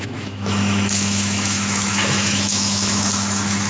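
Shower running after its wall mixer is turned on: a steady hiss of water that starts about a second in.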